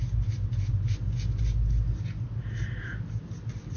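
Bristle paintbrush dabbing and scrubbing thick, textured black acrylic paint onto an XPS foam column: a quick run of short, scratchy strokes, about three or four a second.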